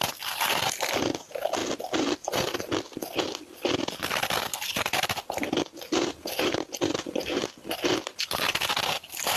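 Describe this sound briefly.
Powdery, snow-like frozen ice being bitten and chewed close to the microphone: rapid, irregular crunches one after another.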